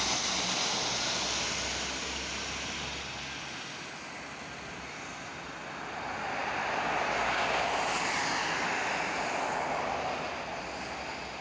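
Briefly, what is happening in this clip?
Iveco ACCO garbage truck with a Superior Pak side-loader body driving off: its diesel engine runs steadily.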